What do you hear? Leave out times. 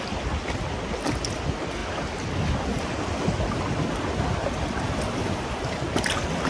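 Steady wash of sea water with wind noise rumbling on the microphone.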